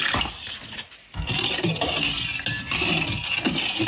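Water pouring into a stainless steel bowl stops within the first second. After a short near-silent gap, a metal spoon stirs the water and oil in the bowl, scraping and clinking against the steel.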